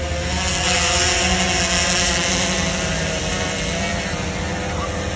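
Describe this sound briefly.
Camera drone's propellers whining steadily as it flies out over the water, slowly fading as it carries a mackerel bait away on a line.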